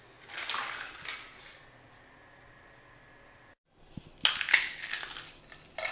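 Crisp fried pani puri (golgappa) shells crunching and crackling as they are crushed in the hand, a sign of how crisp they are. A shorter crackle comes about half a second in, and a louder run of sharp cracks comes in the second half.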